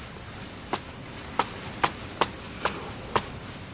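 Light footsteps on a hard tiled floor, about two steps a second, with a faint steady high-pitched tone like a cricket underneath.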